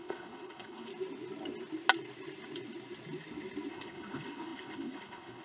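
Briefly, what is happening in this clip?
Underwater ambience picked up by the camera.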